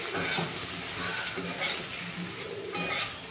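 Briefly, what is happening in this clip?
Cubed brinjal frying in mustard oil in a kadai, sizzling while a spatula stirs and scrapes the pan.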